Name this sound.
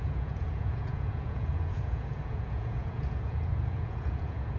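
panda cub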